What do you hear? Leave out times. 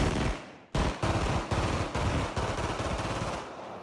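Automatic gunfire.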